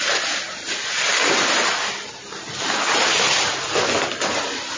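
Plastic bubble wrap rustling and crinkling as it is cut open with scissors and pulled off a cardboard box, coming in uneven swells.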